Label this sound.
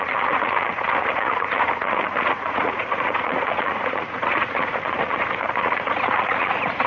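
horse hooves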